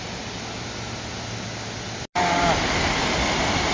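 Steady rush of water pouring over a low concrete dam. The sound drops out briefly a little over two seconds in, then comes back louder.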